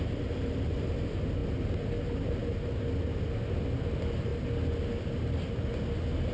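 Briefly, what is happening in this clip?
Cabin cruiser's engines running slowly, a steady low rumble with a faint steady hum above it.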